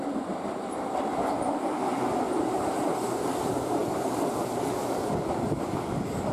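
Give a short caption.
Keihan 2200 series out-of-service train passing through the station without stopping, its wheels clattering rhythmically over the rail joints.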